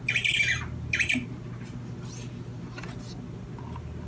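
Recorded penguin squawks played by the penguin button of a children's sound book, through its small built-in speaker: two short calls in the first second and a half, the second briefer.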